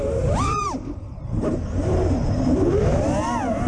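FPV freestyle quadcopter's brushless motors and propellers whining, the pitch rising and falling with throttle punches. The motors drop low and quiet about a second in, then climb in pitch again near the end.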